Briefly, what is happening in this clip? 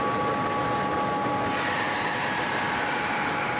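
Industrial machinery running steadily, most likely a disc ceramic vacuum filter installation with its motors and vacuum pump, giving a dense hum with a couple of constant tones.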